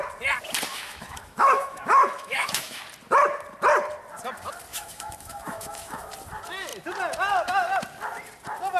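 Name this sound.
dog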